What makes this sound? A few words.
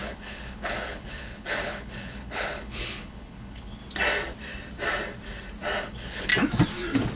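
heavy breathing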